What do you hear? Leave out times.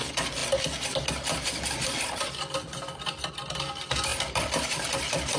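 A wire whisk stirring cook-and-serve chocolate pudding mix in a stainless steel saucepan.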